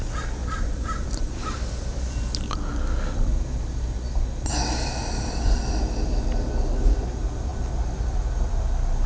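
A bird calling: a few short notes near the start, one longer harsh call about four and a half seconds in, and a few more short notes near the end, over a steady low hum.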